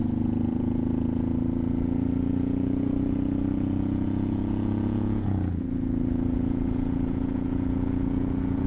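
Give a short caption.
1986 Honda Shadow 700's V-twin engine running under way, heard from the saddle.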